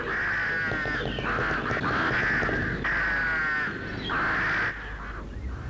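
Crows cawing: a run of about six harsh caws, some drawn out, ending about four and a half seconds in.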